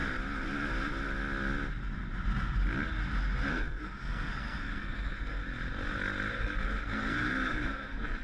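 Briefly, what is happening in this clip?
Honda CRF450 four-stroke single-cylinder motocross bike engine revving up and down repeatedly as it is ridden hard through a lap, heard from a helmet-mounted camera.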